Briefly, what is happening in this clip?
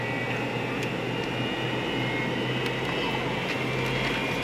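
McDonnell Douglas MD-80 (Super 80) jet engines heard from inside the cabin.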